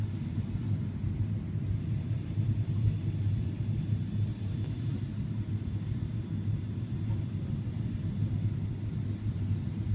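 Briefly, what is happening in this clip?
Steady cabin noise inside a Boeing 777-300 descending on approach: a continuous low rumble of the engines and the airflow over the fuselage, heard from a window seat.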